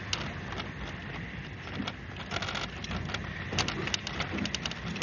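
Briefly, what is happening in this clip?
Car cabin noise while driving: a steady low rumble of engine and road, with many small scattered clicks and rattles.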